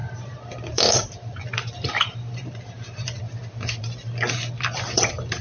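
Kitchen handling sounds as a small carton of cooking cream (creme de leite) is opened and emptied into a saucepan: one short, loud crunching scrape about half a second in, then softer clicks and rustles. A faint steady low hum runs underneath.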